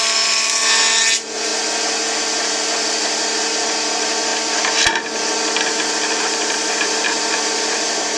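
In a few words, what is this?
jointer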